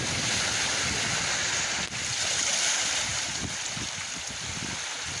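Sea waves washing and splashing over shoreline rocks, with wind gusting on the microphone in uneven low rumbles.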